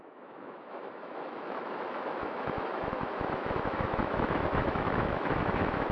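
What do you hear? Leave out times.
Electric motor and propeller of an FPV aircraft heard through its onboard camera's microphone.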